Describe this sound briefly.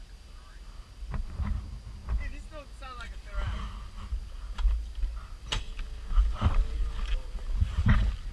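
Gusty wind buffeting the helmet camera's microphone, an uneven low rumble that swells and drops, with a few knocks and faint voices in the background. No engine is heard running.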